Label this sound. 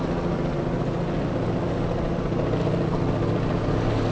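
boat engine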